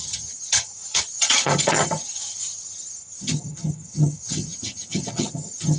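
A rag wet with thinned lacquer rubbed over a lacquered wooden chair back in a run of short wiping strokes in the second half. A few sharp clicks and crackles about a half to two seconds in.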